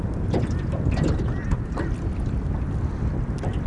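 Wind buffeting the microphone: an uneven low rumble throughout, with a few faint short ticks and brief higher sounds over it.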